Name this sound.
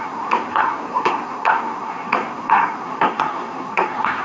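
table tennis ball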